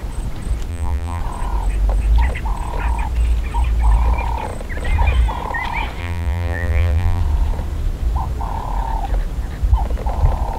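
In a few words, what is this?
animal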